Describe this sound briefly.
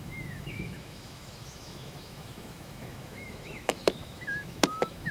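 Outdoor ambience: scattered short bird chirps and a series of sharp clicks over a low rumble.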